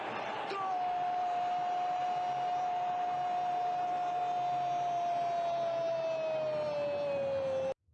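Football commentator's long drawn-out goal shout, one held note for about seven seconds that sags slightly in pitch near the end, with crowd noise behind.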